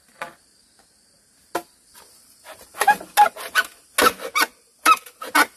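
A series of sharp knocks of a hand tool on bamboo, about a dozen strikes. Two single knocks come first, then a quick cluster of blows in the second half.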